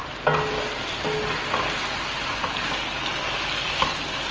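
Chicken pieces sizzling as they fry in hot oil in a karahi, stirred and turned with a wooden spatula; a steady frying hiss with a brief click about four seconds in.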